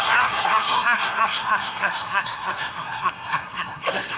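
A group of people laughing heartily together, a quick repeated ha-ha-ha that slowly gets quieter: the long laughs of a laughter-yoga exercise.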